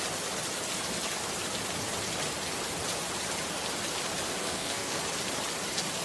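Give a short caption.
Steady, even hiss of noise with faint scattered ticks.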